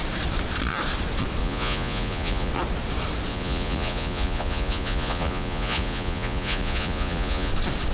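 Lint-free nail wipe rubbing and pushing around a fingernail and its cuticle, clearing loose skin: soft papery scratching with scattered light clicks, the strongest about half a second in.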